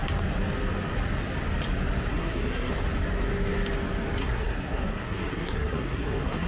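City street ambience: a steady low rumble of road traffic with a steady hum over it and a few light clicks.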